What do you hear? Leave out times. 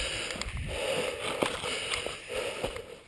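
Mountain bike rolling down a loose, sandy dirt trail: tyres crunching and scraping over the dirt, with many short clicks and rattles from the bike and wind rumbling on the microphone.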